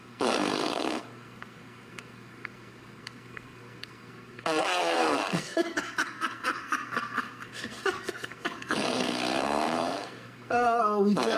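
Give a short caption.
Remote-controlled Fart Machine No. 2 playing its prerecorded fart sounds through its speaker, one after another at each press of the remote. There are drawn-out wavering ones, a short one, and a rapid sputtering one.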